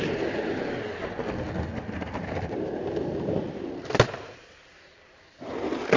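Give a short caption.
Skateboard wheels rolling and carving across the concrete of an empty swimming pool, with several sharp clacks and scrapes of the board and trucks striking the coping.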